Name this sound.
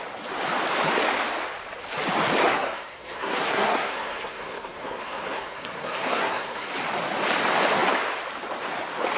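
waves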